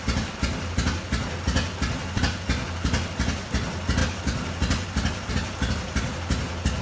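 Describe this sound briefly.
Rumley OilPull 16-30 Type H tractor's two-cylinder engine running at a slow, even idle on its freshly retimed magneto, each firing stroke a distinct beat.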